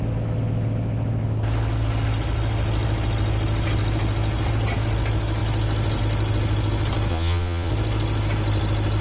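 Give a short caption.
Small tracked excavator's engine running steadily.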